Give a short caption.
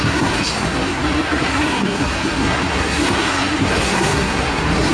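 Freight train of tank cars rolling past.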